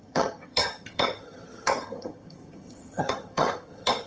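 A spoon clinking against a china bowl while prawns are stirred through Marie Rose sauce: a run of sharp clinks, four in the first two seconds and four more near the end.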